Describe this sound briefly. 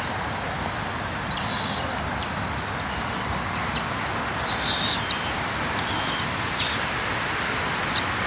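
Birds chirping.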